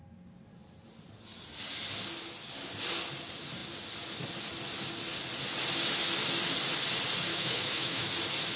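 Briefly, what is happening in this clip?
Model bucket elevator starting on a variable-speed soft start and slowly coming up to speed: a rushing hiss of granular product with a rattling clatter as the buckets scoop it up and throw it out the discharge.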